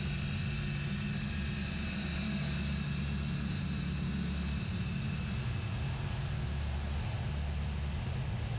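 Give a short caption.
Apollo Fox ultralight aeroplane's propeller engine running loud and steady through the takeoff run on grass and the climb-out.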